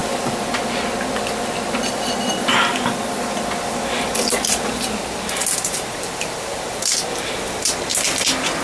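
Boiled shrimp being peeled by hand: sharp little cracks and snaps of the shell, in four quick clusters starting about halfway through.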